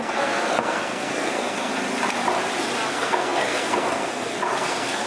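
A large knife slicing and skinning parrotfish fillets on a wooden chopping block, the blade scraping through flesh and against the wood, with a few sharp knocks of the blade on the block. Steady background noise underneath.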